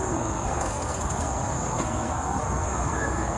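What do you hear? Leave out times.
Steady, high-pitched chorus of insects, over a low, even background of outdoor noise.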